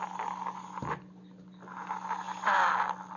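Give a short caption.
Plastic toy excavator pushed back and forth by hand over a woven rug.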